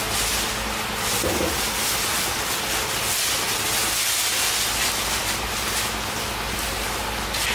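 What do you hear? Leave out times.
Household objects being handled and set down.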